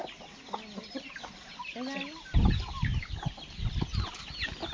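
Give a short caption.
A flock of chickens clucking as they crowd round scattered feed, a steady patter of short clucks.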